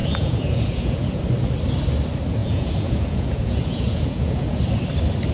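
Woodland ambience: a steady low rumble with a few faint, short bird chirps scattered through.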